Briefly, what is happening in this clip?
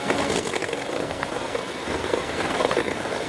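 Electric hand mixer running steadily, its beaters whirring through cake batter of butter, sugar and eggs in a stainless steel bowl, with scattered light clicks.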